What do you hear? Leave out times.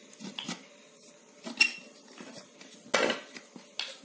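Hard plastic and metal parts of a hot air gun clicking and knocking irregularly as the motor and heating-element assembly is handled and seated into its plastic housing.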